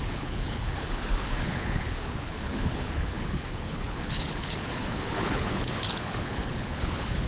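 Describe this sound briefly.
Steady rushing outdoor noise, heavy in the low end.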